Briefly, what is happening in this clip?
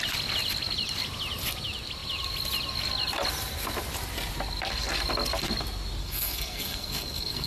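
Steady pulsing animal calls, a high repeated tone and a lower one.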